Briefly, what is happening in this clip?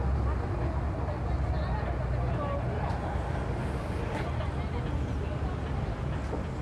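Boat engines idling with a steady low rumble, under faint background voices.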